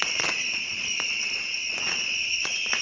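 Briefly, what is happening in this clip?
Massed bottle rockets going off, a continuous shrill whistling hiss with many sharp pops scattered through it.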